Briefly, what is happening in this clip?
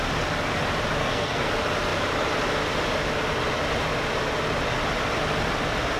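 Wright R-1820 Cyclone radial engines of a B-17G bomber running steadily, heard as a loud, unbroken drone from inside the bare-metal fuselage.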